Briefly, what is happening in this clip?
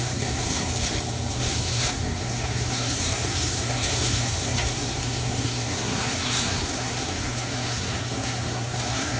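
Grated-carrot and milk-powder barfi mixture sizzling in a wok while a silicone spatula stirs and scrapes it.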